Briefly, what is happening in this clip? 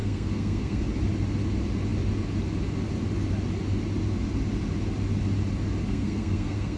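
Steady cabin rumble of a jet airliner taxiing, with a constant low hum from the engines at low thrust.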